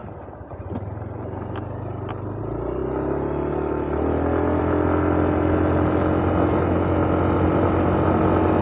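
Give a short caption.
Motorcycle engine running on the road.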